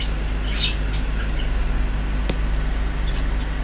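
Steady low electrical hum with scattered faint, short high chirps, and one sharp click about two and a half seconds in.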